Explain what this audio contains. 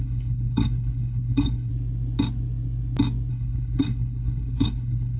Sound effects > Natural elements and explosions
WATRDrip-Samsung Galaxy Smartphone, CU On Ceramic Plate Nicholas Judy TDC
Water dripping on a ceramic plate.